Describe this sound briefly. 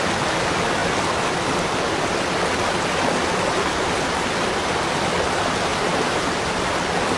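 Steady, unbroken rush of running water, as from a waterfall or fast stream, holding an even level with no changes or distinct splashes.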